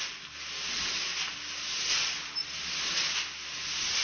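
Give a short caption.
Seed tumbling and sliding inside a hand-cranked steel barrel drum mixer.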